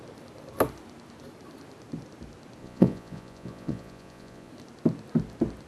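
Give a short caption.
An ink pad is tapped and dabbed onto a rubber stamp mounted on a clear acrylic stamping-tool plate, making a series of light knocks. There are single knocks.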